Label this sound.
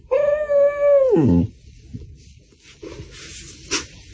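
dog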